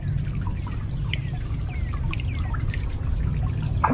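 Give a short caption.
Shallow stream water trickling and dripping.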